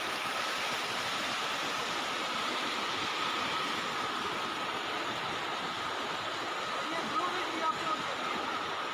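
Fast mountain stream rushing over boulders: a steady rush of white water.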